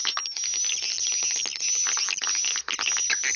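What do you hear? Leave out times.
Swiftlet lure recording, an attracting call mixed with a roosting call.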